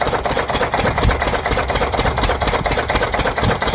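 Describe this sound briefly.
Field Marshal single-cylinder diesel engine running steadily with a rapid, even beat, driving a belt-driven centrifugal water pump. A few louder single knocks stand out now and then.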